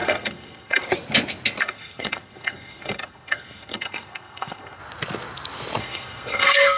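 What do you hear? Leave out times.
Steel jack stands being pulled from under the truck and set down.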